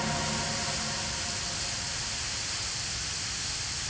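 Steady static hiss, like a detuned TV or VHS tape playing noise, brightest in the high end and holding at an even level.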